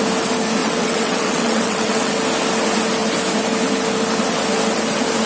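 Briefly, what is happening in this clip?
A ferry's engine running with a steady, unchanging hum, over the constant rush of the propeller wash churning the wake.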